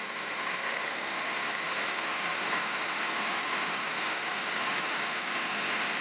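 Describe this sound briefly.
DeWALT DCH213 20V MAX cordless SDS rotary hammer hammer-drilling a half-inch hole into a concrete block: a steady, loud hammering drill sound.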